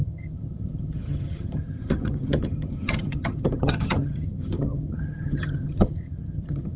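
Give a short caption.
Wind rumbling on the microphone.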